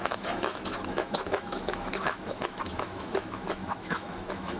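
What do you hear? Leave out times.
Close-miked biting and chewing of a chocolate-coated ice cream bar, its crisp shell cracking in many quick, irregular crunches.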